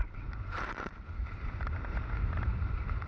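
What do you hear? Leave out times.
Wind buffeting a camera microphone and water rushing past a Hobie 16 catamaran's hulls as it sails fast, with a steady high-pitched whine running through.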